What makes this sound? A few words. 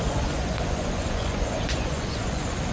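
outdoor ambience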